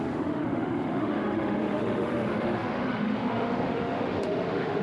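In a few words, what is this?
engine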